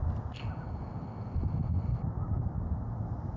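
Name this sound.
camera zoom motor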